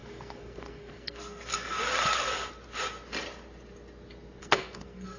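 A few short noisy bursts, the loudest lasting about a second, then a sharp click; near the end a telephone starts ringing.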